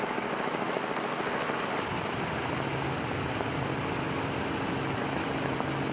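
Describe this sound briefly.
Steady engine drone at speed over a rushing noise, holding one pitch.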